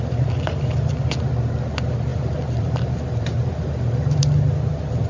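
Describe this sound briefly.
Scissors snipping open a laundry detergent pod: scattered sharp clicks of the blades over a low steady hum.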